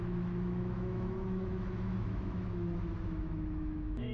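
Engine of a VR6-swapped Mk3 Volkswagen droning at steady cruise, heard from inside the cabin over tyre and road noise, its pitch sinking slowly. About four seconds in, the sound changes abruptly to a different steady engine note with a higher whine on top.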